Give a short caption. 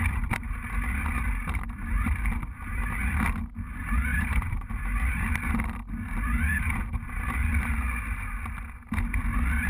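Remote-controlled toy car's motor whining, its pitch rising and falling over and over as the car speeds up and slows down, over a steady low rumble.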